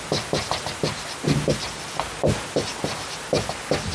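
Marker pen writing on a whiteboard: a string of faint, short squeaks and taps from the strokes, the strongest about two and a half seconds in.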